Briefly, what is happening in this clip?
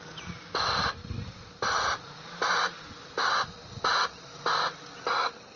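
G-scale Bachmann model steam locomotive's sound unit chuffing as the train gets under way.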